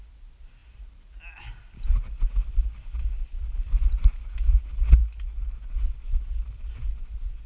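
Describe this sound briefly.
Strida folding bike rolling down a bumpy dirt singletrack: a steady low rumble with uneven knocks and rattles as it jolts over ruts.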